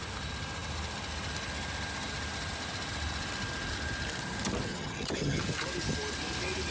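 A car's front door being opened: two sharp clicks about half a second apart as the door handle is pulled and the latch releases. A steady low hum with a faint high steady tone runs underneath.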